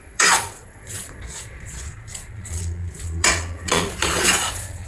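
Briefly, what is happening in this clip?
A spatula stirring and turning cooked biryani rice in a nonstick pot, scraping through the rice and against the pot, with a few sharp knocks of the spatula on the pot.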